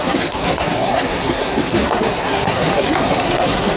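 Indistinct background chatter with scattered clicks and knocks.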